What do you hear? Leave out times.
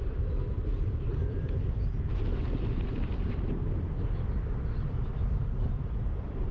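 Riding noise on a GoPro microphone mounted on a moving bicycle: a steady low rumble of wind and rolling tyres, with a steady hum running through it.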